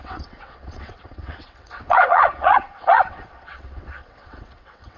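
A dog barking four times in quick succession about two and a half seconds in, over soft crunching footsteps in deep fresh snow.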